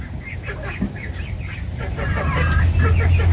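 A small flock of hens clucking and chirping softly, growing a little busier and louder in the second half, over a low steady hum.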